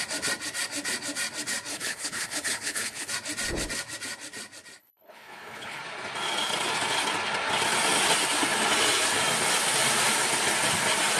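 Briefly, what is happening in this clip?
Walnut wood on an electric wood lathe under a hand-held turning tool.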